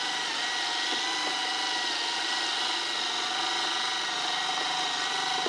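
Electric drill running steadily with a constant motor whine, spinning a homemade mixing rod tipped with a small circular saw blade that churns soaked paper pulp and water in a plastic bucket.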